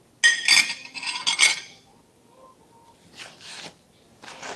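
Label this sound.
cutlery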